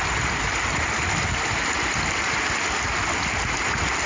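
River water running over rocks in a shallow riffle: a steady rushing.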